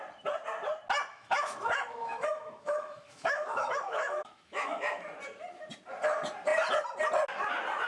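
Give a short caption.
Many dogs barking and yipping over one another in a continuous din, with a few short lulls.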